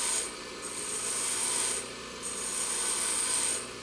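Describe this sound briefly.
High-speed steel tool bit being ground by hand against a running bench grinder wheel.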